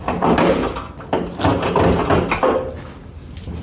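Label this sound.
frame rail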